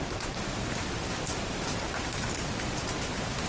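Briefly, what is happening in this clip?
Cat claws scratching and catching on corrugated cardboard scratching pads: irregular light clicks and rasps over a steady hiss.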